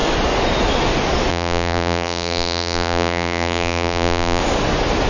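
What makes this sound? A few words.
ambience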